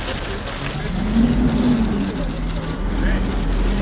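A motor engine running, its hum rising and falling once about a second in and then holding steady, over a low outdoor rumble, with faint voices in the background.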